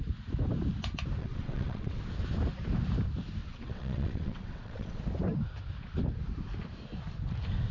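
Wind buffeting the microphone: an uneven low rumble throughout, with a couple of short clicks a little after a second in.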